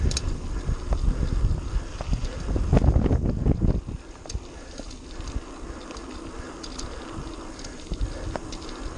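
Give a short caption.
Mountain bike rolling along a dirt singletrack, with wind buffeting the microphone, tyre noise and small clicks and rattles from the bike.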